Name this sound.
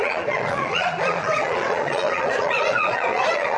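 dog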